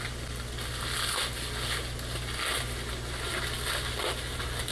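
Plastic bubble wrap being cut and pulled open by hand, crinkling and crackling, with three louder crackles about a second and a half apart.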